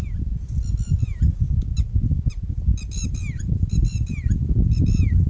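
Bird calls: short, high, down-slurred notes repeated in quick clusters of three or four, over a low rumble of wind on the microphone.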